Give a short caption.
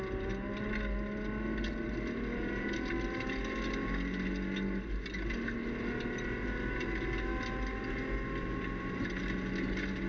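Nissan 350Z's 3.5-litre V6 with a Nismo cat-back exhaust accelerating hard under full throttle.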